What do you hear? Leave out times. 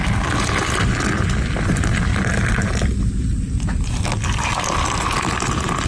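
Hot water poured from a kettle into two steel camp mugs.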